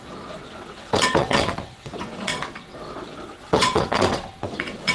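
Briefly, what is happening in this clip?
Metal clinking and clanking from a vector wrench cable-and-pulley rig as the weight is lifted and lowered on each rep.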